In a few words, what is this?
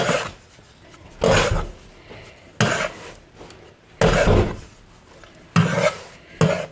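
scraping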